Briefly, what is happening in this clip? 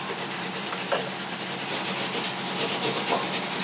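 A cloth scrubbed over a sofa cushion by a gloved hand, in uneven rubbing strokes with a few sharp knocks.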